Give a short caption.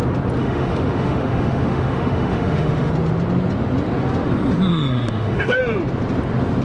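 Steady road and engine noise inside a car cabin moving at highway speed.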